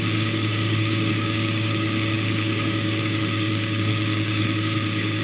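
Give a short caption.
Vehicle engine running steadily at cruising speed, heard through an onboard camera with wind and road hiss.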